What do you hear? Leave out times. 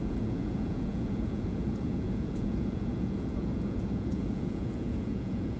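Steady cabin noise inside a jet airliner descending on approach: a constant low rumble of engine and air noise that does not change.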